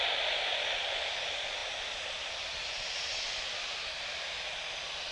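Jet engines of a Batik Air Airbus A320 running at low power as it taxis into line-up position: a steady rushing jet noise that fades slightly.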